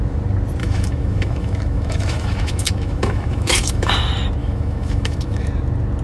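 Steady low hum of a car idling, heard from inside the cabin, with a few light clicks and a short hiss about four seconds in.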